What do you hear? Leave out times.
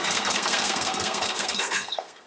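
Briggs & Stratton I/C cast-iron engine being spun by its belt-driven starter-generator and firing on priming fuel in three loud bursts.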